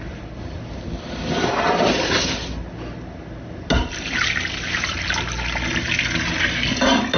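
Beef bones and broth being poured from a pressure cooker pot into a stainless steel stockpot: liquid splashing, with a sharp metal clank about four seconds in and heavier thuds near the end as the meat slides out.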